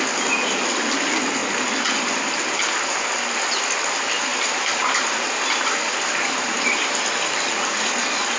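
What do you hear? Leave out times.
Steady outdoor background noise: an even hiss with scattered faint clicks and a few short chirps.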